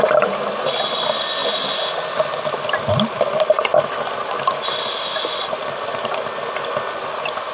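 Underwater sound of a diver's scuba breathing: a burst of exhaled bubbles dies away at the start, then a hissing inhalation through the regulator comes twice, about a second in and again around five seconds, with a few faint clicks in between.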